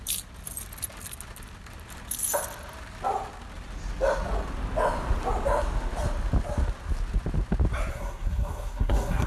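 A run of short, sharp animal calls, about one a second, starting about two seconds in, over a low rumble that grows louder toward the end.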